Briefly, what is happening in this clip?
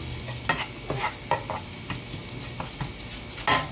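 Minced garlic frying gently in a little vegetable oil in a nonstick frying pan, faintly sizzling, while kitchen tongs stir it, scraping and tapping against the pan.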